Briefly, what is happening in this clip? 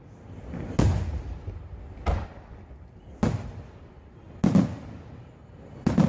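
Aerial firework shells bursting in a steady sequence.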